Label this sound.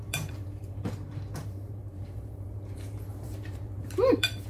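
spoon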